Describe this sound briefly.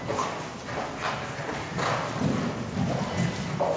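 Hoofbeats of a horse cantering on a soft sand arena surface: dull, muffled thuds that come irregularly, with a few sharper clicks.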